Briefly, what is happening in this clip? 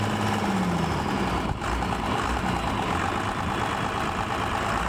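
12-valve Cummins 5.9 L inline-six turbo diesel running with a light ticking, the engine freshly fitted with 60 lb valve springs and its valves just adjusted.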